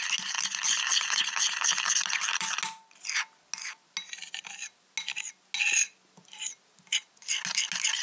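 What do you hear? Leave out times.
Stirring and scraping a utensil through glue in a container to mix in acrylic paint for slime.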